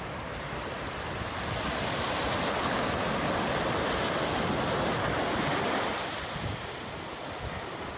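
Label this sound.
waves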